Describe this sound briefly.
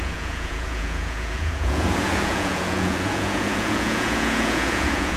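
Jeep Wrangler TJ's 4.0-litre AMC inline-six running with its accessory belt refitted.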